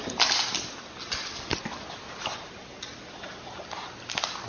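A pug's claws clicking on a hardwood floor as it goes after a tossed dried-meat crisp: faint, scattered clicks and taps with a brief rustle about half a second in.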